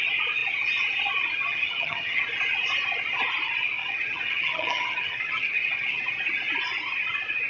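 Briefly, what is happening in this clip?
Vacuum pouch packing line running: a steady high-pitched machine whine.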